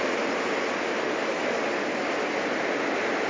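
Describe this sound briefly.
Strong blizzard wind blowing steadily, a continuous rushing that swells and eases slightly in gusts.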